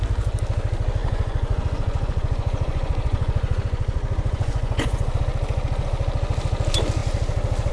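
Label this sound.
motorcycle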